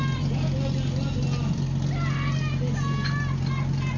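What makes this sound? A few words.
fire pump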